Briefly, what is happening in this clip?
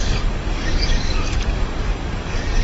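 Wind rumbling on the microphone, with faint high chirps coming and going several times.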